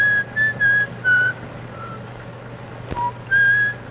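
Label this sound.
whistling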